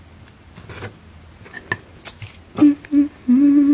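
A woman humming: a few short notes about three seconds in, then one longer held note. Before it, faint clicks and taps from wooden craft sticks being handled on the table.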